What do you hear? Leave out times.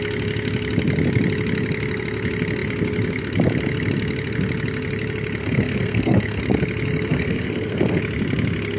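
Massey Ferguson 135 tractor's three-cylinder diesel engine running steadily under load as it works a waterlogged field, a constant drone that wavers slightly in pitch.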